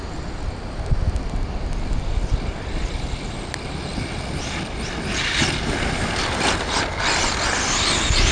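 HPI Savage XS Flux brushless electric RC mini monster truck driving across grass: a faint whir of motor and drivetrain that grows louder in the second half. A few low thumps come near the end.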